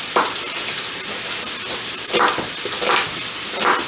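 A large kitchen knife chopping celery on a plastic cutting board, five separate chops spaced about a second apart, over the steady sizzle of a beef roast searing in a frying pan.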